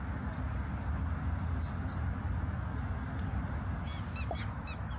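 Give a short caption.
Wind rumbling and buffeting on the microphone in an open park.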